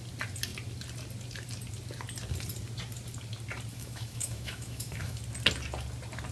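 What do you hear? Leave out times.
Bichon frisé chewing and tearing at a raw, skin-on pork picnic roast.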